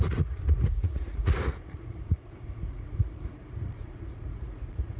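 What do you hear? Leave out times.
Handling noise from a handheld phone being carried and turned around a room.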